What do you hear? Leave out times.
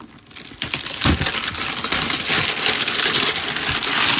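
Packaging on a boxed RC truck being cut and torn open, crinkling and tearing in several bursts.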